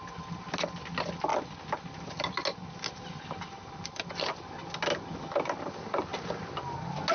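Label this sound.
table saw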